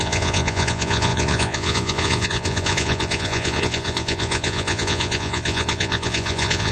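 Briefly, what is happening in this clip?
Chevrolet Cavalier Z24 engine idling steadily, heard at the exhaust tip.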